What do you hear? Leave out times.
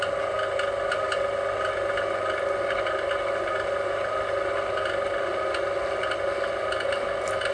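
VEVOR electric wire stripper's motor running steadily as copper wire feeds through it, with scraping and rubbing from the wire and scattered sharp clicks.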